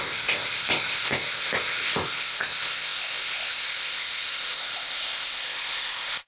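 Puri dough being slapped flat between the palms: seven sharp pats, about two to three a second, which stop a little under three seconds in. A steady hiss runs underneath, and the sound cuts off abruptly near the end.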